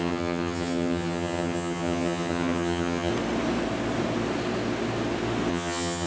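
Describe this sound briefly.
Seibu 20000 series electric train coming into a station platform and standing there, a steady mix of running noise and electrical hum from the train's equipment.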